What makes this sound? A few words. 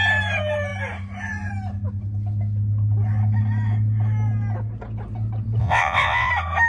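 rooster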